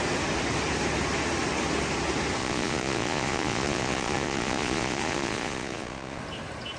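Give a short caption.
Creek water rushing in a steady, even wash.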